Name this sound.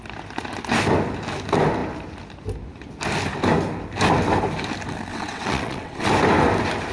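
foil sheet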